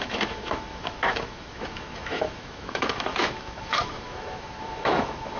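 Irregular light clicks and taps, about ten of them, the loudest about four and a half seconds in, over a faint steady high tone.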